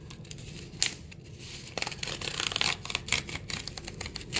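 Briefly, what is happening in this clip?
Packaging being torn and crinkled open by hand.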